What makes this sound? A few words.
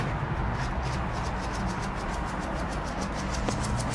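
dog claws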